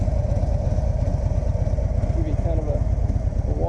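2015 Harley-Davidson Freewheeler trike's V-twin engine idling steadily, with a low, even pulsing.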